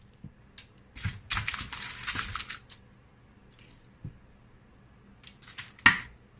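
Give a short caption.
Aluminium foil lining a baking tray crinkling as marinated chicken pieces are set down on it with metal tongs.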